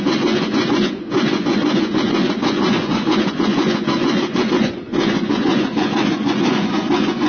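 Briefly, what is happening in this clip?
Marching drums beating a fast, steady cadence.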